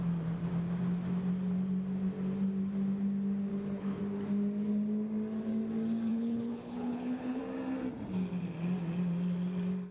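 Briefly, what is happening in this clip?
Lamborghini Aventador V12 engine pulling at low revs: one strong, steady note that creeps slowly higher.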